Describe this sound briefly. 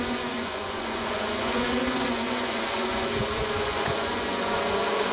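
Foxtech H-Wing VTOL's electric motors and propellers buzzing in vertical hover mode as it comes down to land, the pitch wavering up and down as the motors adjust. It grows slowly louder.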